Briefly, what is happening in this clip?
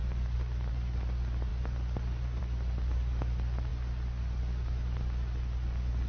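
Steady hiss and low hum of an old film soundtrack with no other sound, broken by a few scattered faint clicks.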